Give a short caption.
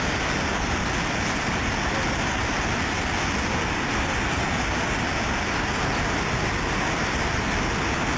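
Flash-flood torrent of muddy water rushing under a bridge arch: a loud, steady rush that doesn't let up.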